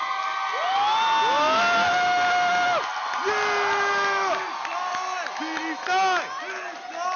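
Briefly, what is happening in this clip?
Crowd cheering and whooping.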